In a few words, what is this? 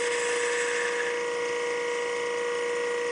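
lathe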